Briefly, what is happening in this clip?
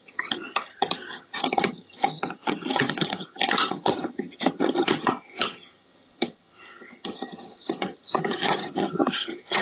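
Gear selector housing of a Vauxhall F17 gearbox being worked by hand onto the gearbox casing's dowels over a gasket.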